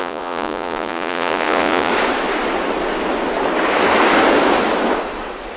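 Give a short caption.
Surf.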